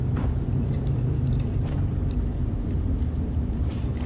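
A person chewing a mouthful of shrimp pasta, with small wet mouth clicks scattered through.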